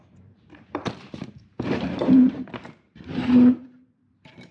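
Thuds and scraping from parts and tools being handled on a wooden workbench while wire connectors are fitted, with two louder stretches about two seconds in and again near three and a half seconds.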